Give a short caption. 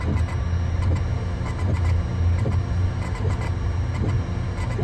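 Longer Ray5 10W diode laser engraver starting an engraving job: a steady hum throughout.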